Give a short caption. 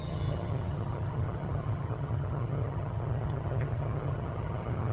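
Container freight train coming to a stand.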